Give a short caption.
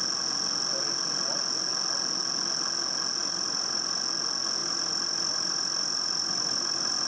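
CNC milling machine cutting a metal plate with an end mill under flood coolant.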